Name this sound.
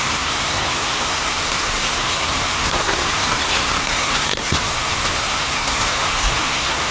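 rain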